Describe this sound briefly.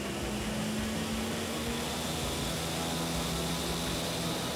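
Vertical wind tunnel fans running at flying speed: a loud, steady rush of air with a high fan whine held on top.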